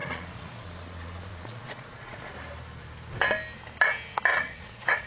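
Steak sizzling on a gas grill with a steady hiss. From about three seconds in, a utensil clinks and scrapes against a bowl of mushrooms, onions and green peppers being stirred, about six ringing clinks.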